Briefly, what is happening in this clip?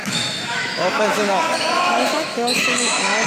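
Girls' basketball game on a hardwood gym court.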